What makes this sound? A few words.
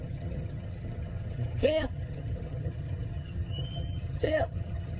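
car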